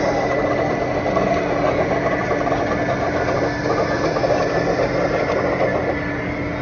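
Small motor running steadily with a constant whine and buzz.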